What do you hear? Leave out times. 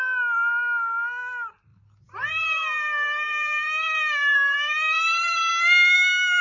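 Ginger cat yowling at another cat in a face-off: two long, drawn-out calls.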